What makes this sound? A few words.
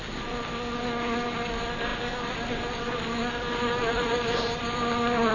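fly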